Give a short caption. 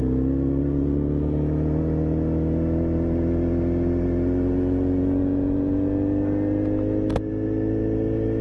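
Suzuki Hayabusa sportbike's inline-four engine under way, the rider working it up through the gears. The engine note climbs slowly.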